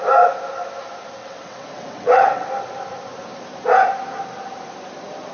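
A dog barking four times: two quick barks, then two single barks spaced about a second and a half apart, each trailing off in an echo.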